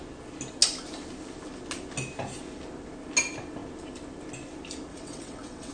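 Metal forks clinking and scraping against ceramic salad bowls, with a few sharp clinks, the loudest about half a second in, over a steady low hum.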